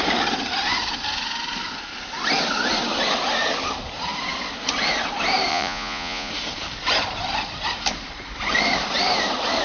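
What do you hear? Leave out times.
Traxxas Unlimited Desert Racer electric RC truck driving, its motor whine repeatedly rising and falling in pitch as it speeds up and slows down.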